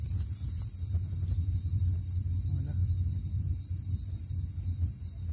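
Crickets trilling steadily, a high, finely pulsing chirr that doesn't let up, over a low rumble.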